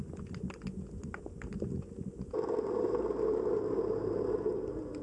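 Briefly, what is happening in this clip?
Muffled underwater sound picked up by a submerged camera.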